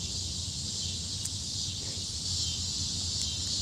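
Steady, unbroken chorus of insects chirring on a grassy lawn at dusk.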